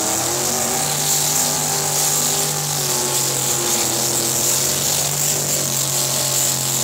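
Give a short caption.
Racing hydroplane engines at speed.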